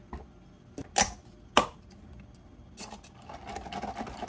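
Plastic iced-drink cup being handled: a few sharp knocks in the first two seconds as it is set down, then a run of soft crackling clicks as the plastic lid is pressed on.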